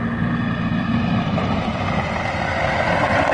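Jeep Wrangler Sport driving slowly up a gravel road toward the listener, its engine and tyres growing louder as it comes close, with a short crunch of tyres on gravel near the end.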